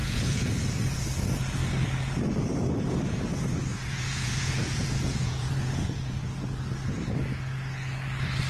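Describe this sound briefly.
Case IH 1660 combine harvesting soybeans, with a tractor pulling a grain cart running alongside. Their engines make one steady low hum throughout, under a rushing noise that rises and falls.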